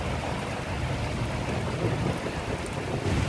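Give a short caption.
Heavy rain pouring steadily on corrugated metal roofs and a waterlogged courtyard.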